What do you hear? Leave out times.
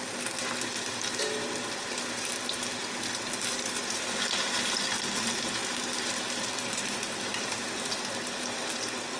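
Panko-breaded pejerrey fillets sizzling steadily as they shallow-fry in hot oil in a steel disco pan, with a few sharp clicks and pops.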